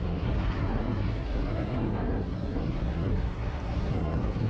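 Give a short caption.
Strong typhoon wind buffeting the microphone in a steady low rumble, over the wash of rough surf breaking on the shore.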